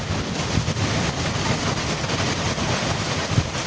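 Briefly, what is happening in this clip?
Heavy rain falling steadily during a thunderstorm, with a low rumble of ongoing thunder underneath.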